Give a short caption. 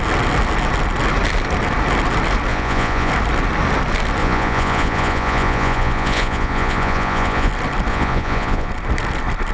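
Steady rush of wind buffeting the microphone of a camera on a road bicycle riding at speed, with tyre and road noise under it.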